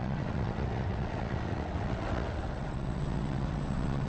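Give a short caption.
Canal water taxi's engine running loud and steady under way, with a rushing noise of water and wind.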